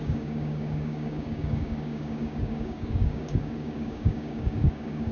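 A steady low mechanical hum, like a running fan, with several soft low thumps scattered through it and one brief high tick a little after halfway.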